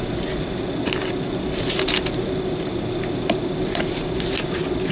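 Trading cards being handled and slid into rigid clear plastic toploaders: scattered light clicks and plastic slides, the sharpest about four seconds in, over a faint steady hum.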